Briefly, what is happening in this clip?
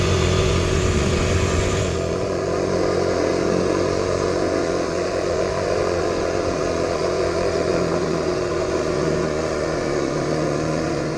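Aprilia RX125 motorcycle engine running under way, its note rising and falling as the throttle and road speed change.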